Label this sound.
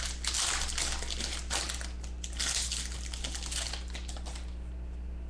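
foil wrapper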